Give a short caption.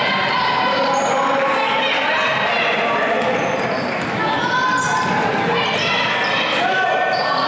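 A basketball bouncing on a hardwood gym floor during play, under the steady chatter and calls of spectators and players in a large gymnasium.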